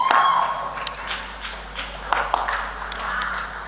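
A few sharp hand claps: the loudest about a third of a second in, and a quick pair just past halfway. A short held vocal cry sounds at the start.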